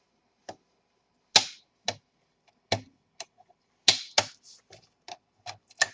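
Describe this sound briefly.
Plastic snap clips of an Alienware M14x laptop's top cover clicking and popping loose as a plastic pry tool works along the seam: irregular small clicks and scrapes with several louder snaps.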